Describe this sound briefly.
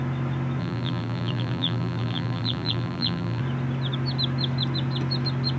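Silkie chicks peeping.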